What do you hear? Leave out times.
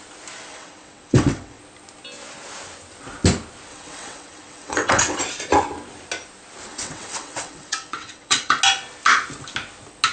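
Metal parts of a thermomechanical generator (a Stirling-type engine) being handled as it is taken apart.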